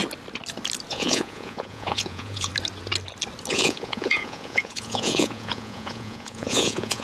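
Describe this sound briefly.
A person eating boiled eggs from a spoon: biting, chewing and wet mouth smacks, with many sharp, irregular clicks.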